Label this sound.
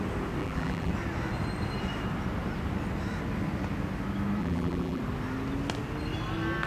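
vehicle engine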